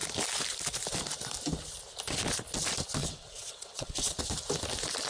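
Fresh banana leaves crinkling and crackling as they are folded and squeezed into a parcel by hand, in irregular bursts, loudest about two seconds in.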